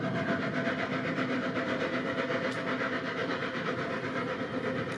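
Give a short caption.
A steam-hauled narrow-gauge train of the Zillertalbahn passing close by, its carriages rolling and clattering over the rails, with steam hiss from the locomotive ahead.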